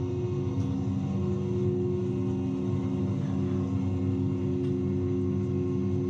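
Chairlift drive motor running at speed: a steady hum made of several constant tones.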